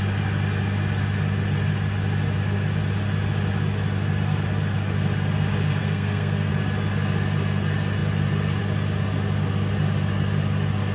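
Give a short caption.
Caterpillar cold planer milling up the asphalt road, its diesel engine and cutting drum making a steady, loud, low drone with a rough noise above it that never lets up.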